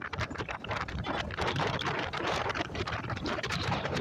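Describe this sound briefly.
Wind buffeting the microphone on a moving Yamaha motorcycle, a loud, constant rush with rapid gusty crackle over the motorcycle's running and road noise.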